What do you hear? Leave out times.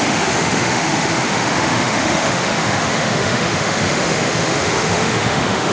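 Rushing water of a fast creek tumbling over and between boulders as whitewater rapids: a steady, unbroken rush.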